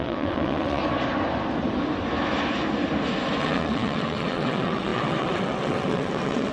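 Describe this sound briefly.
Boeing 737 MAX 8 on final approach passing overhead, its CFM LEAP-1B turbofans at low approach power.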